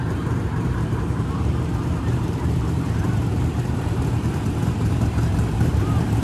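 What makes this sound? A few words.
race car engine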